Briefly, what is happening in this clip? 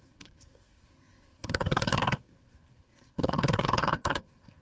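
Hand saw rasping in short runs of strokes, about a dozen bursts with pauses between them, as glued wooden plugs are trimmed flush with the sides of a wooden box. The last few runs are longer.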